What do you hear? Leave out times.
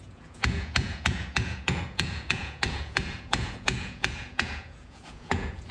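Hammer striking a rusty front brake drum on a 1969 VW Beetle, metal on metal, to knock the drum loose from the spindle.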